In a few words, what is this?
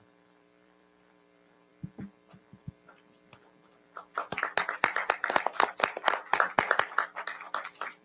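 clapping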